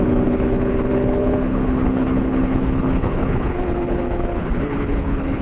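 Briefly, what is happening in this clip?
Triumph Daytona sport bike's engine under way, its pitch climbing as it revs up and dropping back between rises, over a steady rush of wind.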